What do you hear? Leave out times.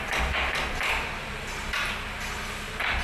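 Godrej Ultra XL+ Twinbolt metal rim lock worked by hand: repeated, irregular metallic clicks and clacks as the knob is turned and the bolts shoot out and draw back. A few heavier knocks with a low thud are among them.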